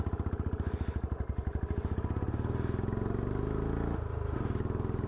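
Royal Enfield Bullet's single-cylinder engine thumping at low revs, its beat quickening as the motorcycle accelerates and the note rises. There is a brief dip in the engine note about four seconds in, after which it pulls up again.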